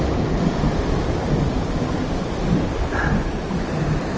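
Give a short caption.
Small waves breaking and washing up over the sand in shallow surf, a steady wash of water.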